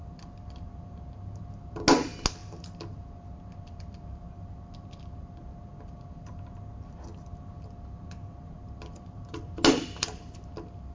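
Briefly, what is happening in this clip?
Punch-down tool pressed onto the pins of an RJ45 female jack, snapping with a sharp click each time it seats a Cat-5 wire in the contact. Three clicks.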